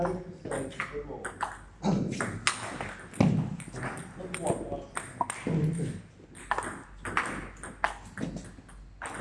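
Table tennis balls hit back and forth, making sharp irregular clicks off the bats and the table. Voices can be heard in the hall as well.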